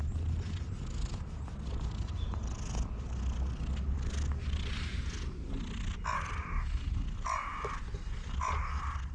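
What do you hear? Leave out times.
Domestic cat purring steadily, a close low rumble, while having its chin scratched.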